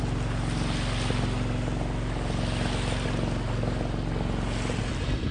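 A small sailboat's engine running at a steady drone while the boat motors along, with a hiss of water and wind over it. The drone breaks up shortly before the end.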